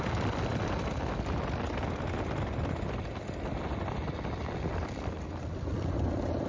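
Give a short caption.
Harley-Davidson Shovelhead V-twin engine of a custom chopper running, loud and steady.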